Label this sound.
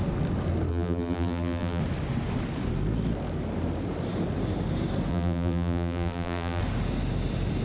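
wind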